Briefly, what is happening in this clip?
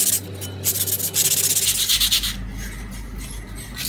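Rust being scrubbed off a carbon-steel cleaver blade by hand with an abrasive.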